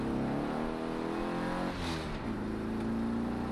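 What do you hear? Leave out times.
VW Fastback's air-cooled flat-four engine accelerating hard from a turn, heard from inside the cabin.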